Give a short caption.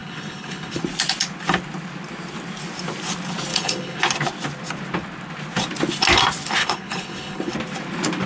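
Scattered clicks and clinks of a torque wrench and cup-type filter wrench on a motorcycle's spin-on oil filter as it is done up to a light 10 Nm and the cup is worked off.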